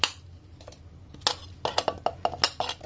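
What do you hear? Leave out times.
Onion pieces dropping into a stainless steel mixer-grinder jar.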